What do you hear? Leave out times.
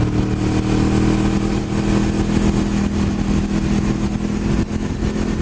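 Honda VFR800's V4 engine pulling the motorcycle along at road speed.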